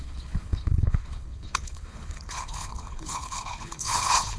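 Metal spoon clinking and scraping in a small stainless steel pot as cooked rice is scooped out, in short scratchy bursts in the second half. Before that come a few low thumps about a second in and a single sharp click.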